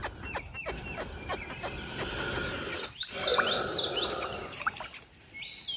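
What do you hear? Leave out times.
Small birds chirping in short calls.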